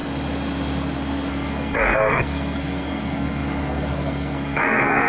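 Air traffic control radio feed: a brief clipped radio call about one and a half seconds in and a burst of radio hiss around five seconds, over a steady low hum between transmissions.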